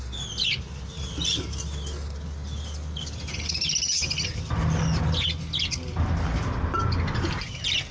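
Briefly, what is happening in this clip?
Budgerigars chirping in many short, scattered calls.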